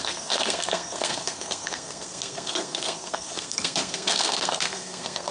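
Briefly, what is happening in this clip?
Plastic papad packet crinkling as it is handled, with irregular light clicks and crackles from the dry papads inside.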